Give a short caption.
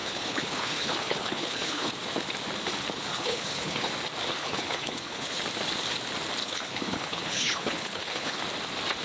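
Heavy rain falling steadily on the tent's tarp overhead: a dense, even patter of drops.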